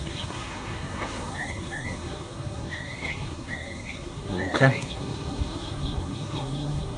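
Birds chirping now and then in short, falling chirps over a faint steady low hum, with one sharper, louder sound about four and a half seconds in.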